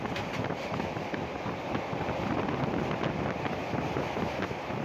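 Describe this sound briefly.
A train crossing a steel truss bridge, heard from aboard: a steady rumble and rattle of the wheels on the rails, dense with fine clicks.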